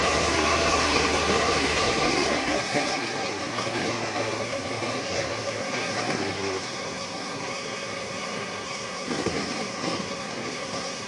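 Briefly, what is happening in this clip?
Bobcat T40180 telehandler's diesel engine running at raised speed with a steady whine while the hydraulics work the telescopic boom to lift a pallet of blocks.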